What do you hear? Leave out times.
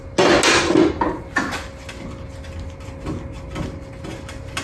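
A sheet-metal repair panel being shaped and test-fitted: irregular knocks and scraping rubs of metal against wood and metal.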